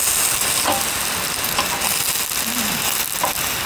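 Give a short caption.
Beef sirloin sizzling on a grill over a charcoal fire in a mini brazier, with sharp pops and crackles scattered through.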